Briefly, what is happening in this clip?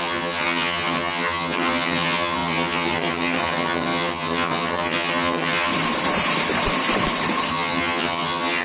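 A Correa Norma MGT milling-turning machine heavy-turning a large CK45 steel ring, the tool taking an 8 mm deep cut at 0.4 mm per revolution. Steady hissing cutting noise with a high ring and a faint steady tone, plus scattered small ticks as chips fly off.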